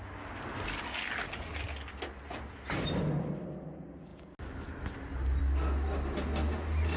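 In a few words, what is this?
door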